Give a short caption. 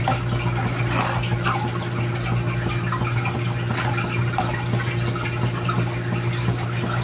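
Metal ladle stirring thick champorado in a pot: soft wet plops and scrapes from the porridge.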